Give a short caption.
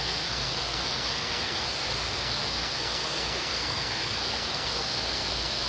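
Steady rushing noise, strongest in the upper range.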